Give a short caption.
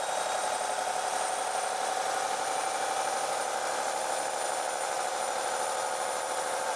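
Detroit Diesel Series 60 diesel engine of an MCI D4500 coach bus running steadily under way, heard from inside the bus.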